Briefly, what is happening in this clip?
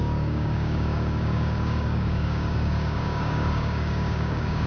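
Small outboard motor of a one-person Solo skiff running steadily under way.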